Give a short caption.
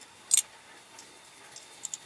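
Small hand tools and gas blowback pistol parts handled on a wooden board: scattered faint clicks and a brief scrape.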